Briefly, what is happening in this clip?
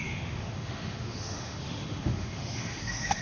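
Bird calling.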